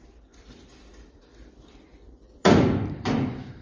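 Steel convertible top frame of a 1959–60 Chevrolet Impala being lowered by hand, coming down with a sudden loud clunk after a couple of quiet seconds and a second, lighter knock about half a second later.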